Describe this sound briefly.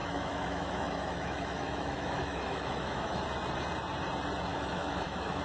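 Heavy truck's diesel engine pulling a multi-axle lowboy loaded with a mining excavator: a steady low engine drone under a constant rushing noise.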